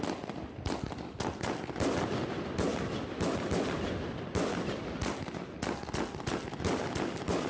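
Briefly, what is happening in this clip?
Aerial fireworks bursting close overhead in a dense, continuous barrage of bangs and crackles.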